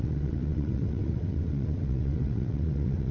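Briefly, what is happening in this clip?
Steady low rumble of cabin noise inside a Boeing 737-800 in flight, from its CFM56 jet engines and the airflow over the fuselage, unchanging throughout.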